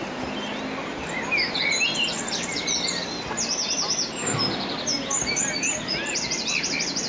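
Birdsong: a mix of short chirps and fast, high trills, busiest from about a second in, over steady background noise.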